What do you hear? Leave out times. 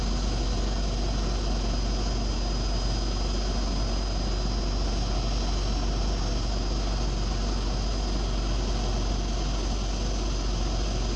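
Steady idling engine drone with a constant high whine over it, unchanging throughout.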